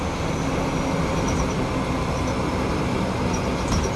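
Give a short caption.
Ford L9000's Cat 3406 inline-six diesel engine running steadily under load while the truck's air brakes are fanned on and off.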